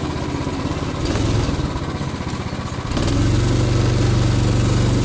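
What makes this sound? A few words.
go-kart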